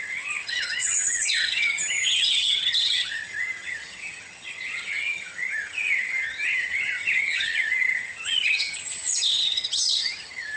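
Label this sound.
birds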